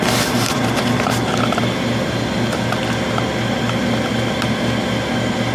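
Steady low hum and hiss that pulses about four times a second, with a few faint clicks and rubs from the camera being handled.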